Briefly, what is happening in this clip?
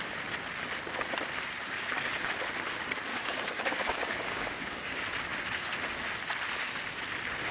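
Steady rushing of wind on the microphone of a camera riding on a descending mountain bike, mixed with the tyres rolling over a dirt trail covered in dry leaves.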